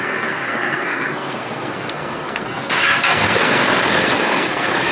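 Steady engine noise, then a vehicle engine starts about two and a half seconds in and keeps running, noticeably louder.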